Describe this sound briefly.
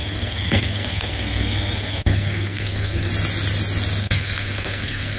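Food sizzling on a hot grill grate over glowing heat, with frequent sharp pops and crackles of spitting fat.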